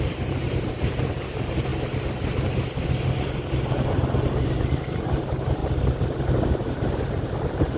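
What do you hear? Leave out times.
A motorboat under way.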